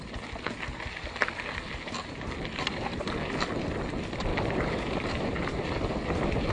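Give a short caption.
Mountain bike riding over a gravel track: wind buffeting the microphone and tyres crunching on gravel, with scattered clicks and rattles.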